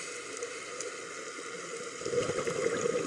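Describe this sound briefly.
Scuba diver breathing through a regulator, heard underwater.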